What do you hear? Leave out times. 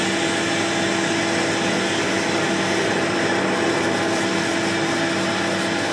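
Tormach 8L CNC lathe spindle running with a steady whine while a cutoff tool parts off a 6061 aluminum standoff.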